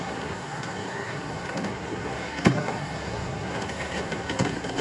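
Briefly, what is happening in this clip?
A motor running steadily with a faint whine.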